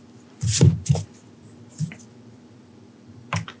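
Handling noise of a pencil and eraser being put down and picked up on a drawing board: a thump just under a second in, then two faint clicks.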